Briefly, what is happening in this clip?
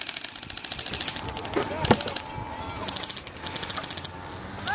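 Airsoft guns firing in rapid full-auto bursts, several at once, in nearly continuous rattling volleys.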